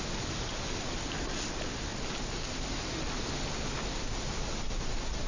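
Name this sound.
insect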